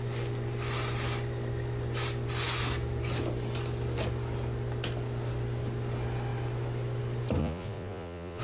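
Short hisses and fabric rubbing from a hose-fed steam iron being worked over suit trousers, with a steady low hum throughout. One sharp knock comes late on.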